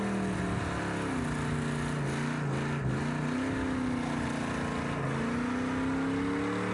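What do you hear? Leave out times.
Third-generation Chevrolet Camaro doing a burnout: the engine revs up and down over and over while the rear tyres spin and squeal on concrete.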